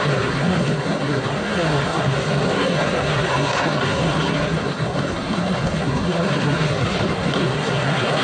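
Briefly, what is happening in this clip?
Heavy diesel engine of a tow-crane truck running steadily, driving the winch that is lifting an overturned tanker truck. A few sharp knocks come through now and then.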